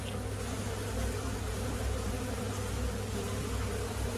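Honeybees buzzing in a steady low hum from a small, weak colony disturbed as its comb is cut out of a wall cavity.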